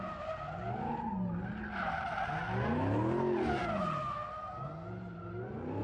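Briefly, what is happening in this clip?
A car spinning in circles with its tires squealing continuously.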